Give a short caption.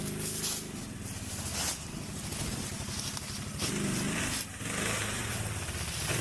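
ATV (quad bike) engine revving up and down as the quad climbs and crosses rough ground, its pitch rising and falling several times.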